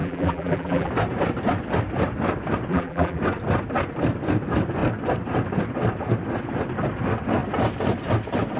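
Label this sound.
rock crusher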